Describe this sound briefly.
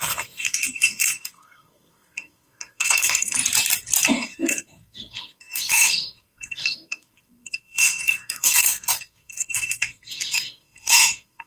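Small steel padlock and its key being handled: bursts of metallic clicks and clinks as the key is worked in the lock.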